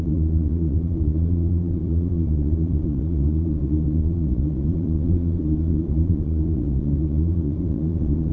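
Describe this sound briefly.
Steady low drone inside the cabin of a Boeing 737-700 in flight: its CFM56-7B turbofan engines and the airflow over the fuselage, heard from a window seat over the wing.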